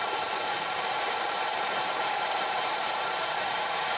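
Compressed air hissing steadily, blown into the coolant pipe of a 6.6L diesel's oil cooler to show a leak at the pipe's O-ring where it enters the cooler.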